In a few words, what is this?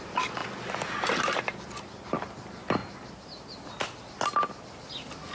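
stones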